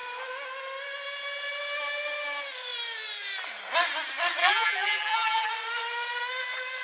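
Small nitro engine of an Xray XB9 1/8-scale buggy, a REDS engine, screaming at high revs during a high-speed run. Its pitch dips and wavers about three and a half to four and a half seconds in, the loudest moment. It then climbs back and holds a high whine before fading near the end.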